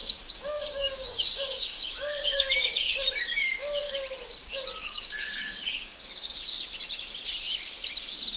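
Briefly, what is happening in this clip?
Wild birds singing and calling together: a dense chorus of high chirps and trills.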